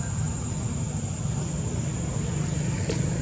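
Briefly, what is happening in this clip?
Steady outdoor background noise with a low rumble and a constant thin high-pitched tone, with a few faint clicks.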